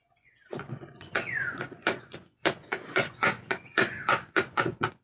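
Metal spoon clinking and scraping on a plate of rice: about a dozen sharp clinks, starting about half a second in and coming faster toward the end.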